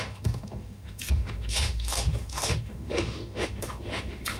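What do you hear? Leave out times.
A woman biting into and chewing bread close to the microphone: many short, irregular crunching and mouth sounds.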